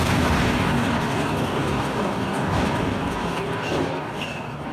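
Gas-fired animal-feed drying oven running, its electric drive motor and gas burner making a steady rushing machine noise that slowly gets quieter.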